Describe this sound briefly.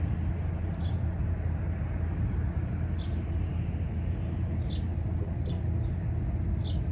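A chipmunk chipping.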